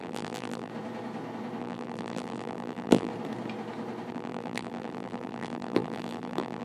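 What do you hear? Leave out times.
Plastic baby bottles being handled on a counter: scattered clicks and knocks as caps and bottles are fitted and set down.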